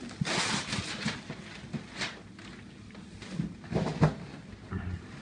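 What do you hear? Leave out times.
Gift wrapping paper tearing and crinkling in several separate rips as a present is unwrapped.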